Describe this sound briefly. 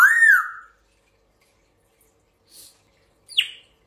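African grey parrot whistling.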